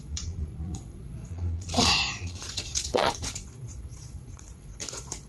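Handling of a plastic blind-box wrapper and a small vinyl toy figure: a short rustle of the plastic bag about two seconds in, a sharp plastic click a second later, then a few light taps near the end.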